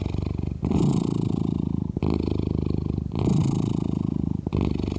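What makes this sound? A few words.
cat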